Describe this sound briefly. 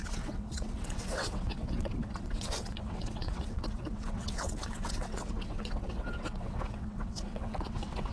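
Close-up wet chewing and lip-smacking of soft, fatty braised pork knuckle: a dense, irregular run of sticky clicks and squelches.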